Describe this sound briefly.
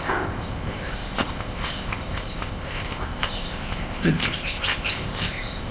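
Steady high-pitched drone of insects, with scattered soft clicks and crackles of fingers pulling apart fried dried salted fish.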